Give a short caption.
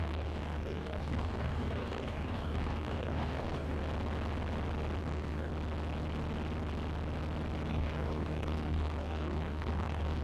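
Cessna 150's four-cylinder Continental O-200 engine and propeller running at a steady, loud drone.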